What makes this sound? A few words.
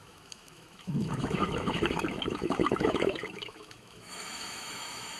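scuba regulator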